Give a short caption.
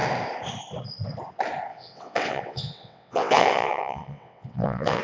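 Squash rally.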